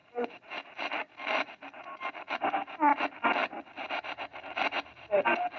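Spirit-box radio sweeping rapidly through stations: a fast, choppy stream of static with clipped fragments of broadcast sound, several chops a second. Near the end it carries a fragment that the ITC operator hears as the words 'hey Kevin, hang on'.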